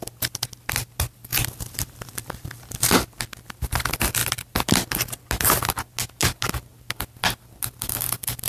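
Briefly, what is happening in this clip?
Toy packaging being torn and crinkled open by hand.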